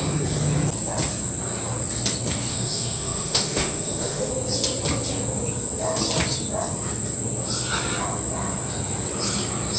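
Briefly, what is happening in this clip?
Insects trilling steadily at one high pitch, with a few faint brief clicks.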